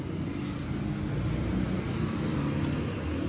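Street traffic: motor vehicle engines running as a steady low rumble that grows slowly louder.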